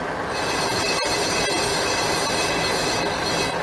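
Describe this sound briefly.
Metal lathe turning a cast-iron vented brake rotor with the cutting tool skimming its face.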